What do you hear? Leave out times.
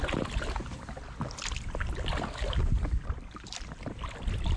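Kayak paddle strokes splashing and dripping in the water alongside an inflatable kayak, with low wind rumble on the microphone swelling at times.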